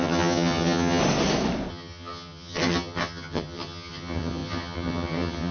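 Handling and rubbing noise from a body-worn camera jostled as its wearer moves, with a quick cluster of sharp knocks and clicks about two and a half seconds in.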